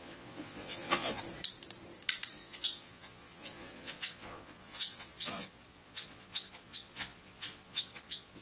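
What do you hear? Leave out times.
Tranter double-trigger revolver's action being worked by hand: sharp metallic clicks of the lock as it is cocked and released and the cylinder turns.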